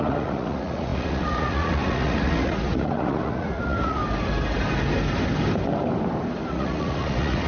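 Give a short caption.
Bellagio fountain water jets spraying and splashing back into the lake in a loud, steady rush.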